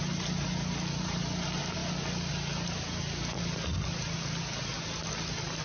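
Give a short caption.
Steady rain hissing and pattering, with scattered drop clicks and a low steady hum underneath.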